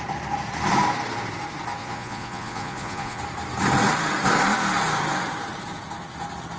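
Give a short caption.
1955 Chevrolet two-door's big-block 396 V8 (375 hp, solid-lifter cam) idling.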